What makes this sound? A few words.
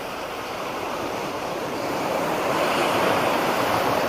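rushing noise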